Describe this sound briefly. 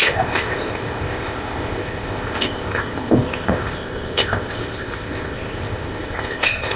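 A spoon clinking and scraping against an aluminium cooking pot as a simmering fish curry is stirred.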